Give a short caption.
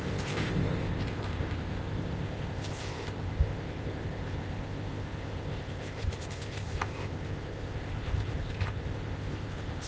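Painted paper cards being moved and laid on a table: a few light paper rustles and taps over a steady low hum.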